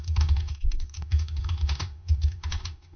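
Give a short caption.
Computer keyboard typing: a run of quick, irregular keystrokes.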